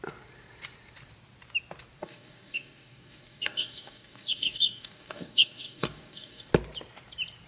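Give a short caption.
Young chicks peeping: many short, high chirps, sometimes in quick runs.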